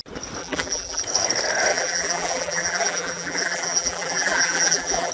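Spinning reel being cranked to retrieve a feeder rig: a rough whirring that swells and fades about three times. A thin, steady high whine runs under it.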